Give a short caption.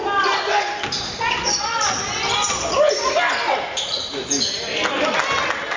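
Live basketball game sound in a gym: a ball bouncing on the court floor amid players' and spectators' voices, echoing in the large hall.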